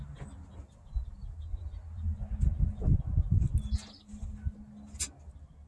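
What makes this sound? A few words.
bird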